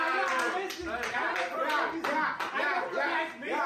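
A group of young people laughing and exclaiming over each other while one of them claps his hands several times, sharp and irregular.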